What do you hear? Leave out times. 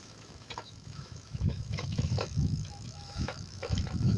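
A two-wheeler riding along a rough dirt track.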